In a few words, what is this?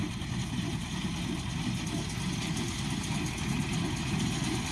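engine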